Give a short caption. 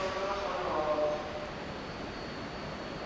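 Tohoku Shinkansen E5 series Hayabusa coupled to an E6 series Komachi passing straight through the station at very high speed.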